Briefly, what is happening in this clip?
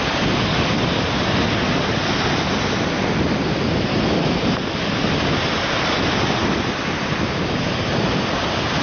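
Waves on a large freshwater lake breaking and washing onto a sandy beach, a steady surging rush, with wind buffeting the microphone.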